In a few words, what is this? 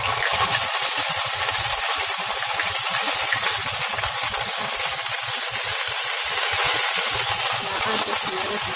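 frying food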